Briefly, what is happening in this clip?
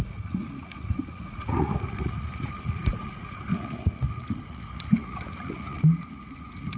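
Underwater sound through a waterproof compact camera: a muffled low rumble of moving water.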